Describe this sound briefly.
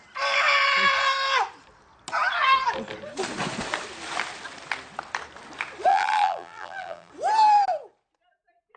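A woman screaming in two long, high screams at the shock of ice-cold water.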